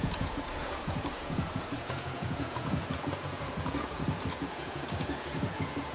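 Typing on a laptop keyboard: a run of irregular key clicks as a drive name is entered, with a few sharper clicks among them.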